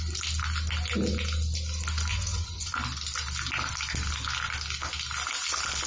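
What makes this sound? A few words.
frying seeds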